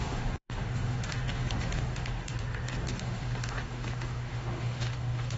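Small clear plastic jewelry bags crinkling and rustling in the hands as they are opened, with many light scattered clicks, over a steady low hum. The sound drops out for a split second about half a second in.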